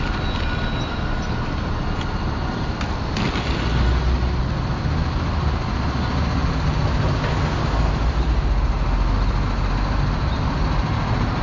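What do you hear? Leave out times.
Downtown street traffic: a steady rumble of car and truck engines and tyres passing close by, with a faint high whine through the first part.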